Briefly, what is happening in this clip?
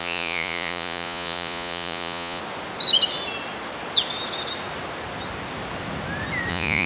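Several small songbirds chirping and trilling, in short scattered calls over a faint steady hiss.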